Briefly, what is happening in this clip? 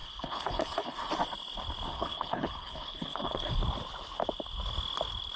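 Steady high chirring of insects in a grassy field, with the crunch and swish of footsteps through dry grass and weeds several times over it.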